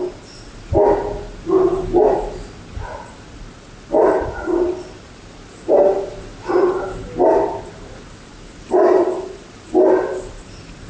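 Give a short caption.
A dog barking repeatedly.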